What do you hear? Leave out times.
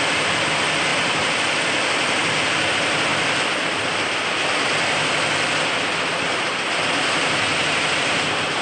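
Multi-head computerized embroidery machine running, its row of needle heads stitching at speed in a loud, steady mechanical rattle.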